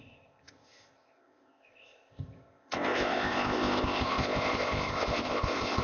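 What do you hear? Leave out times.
A 1960s Bolens 1050 garden tractor's 10 hp engine being cranked by its starter.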